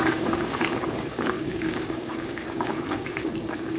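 Pot of sliced mini cucumbers simmering in water and stirred with a wooden spoon: faint bubbling and sloshing of liquid.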